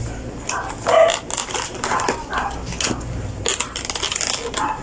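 Plastic packaging being handled and opened by hand: irregular crinkles, rustles and small clicks, with one short louder sound about a second in.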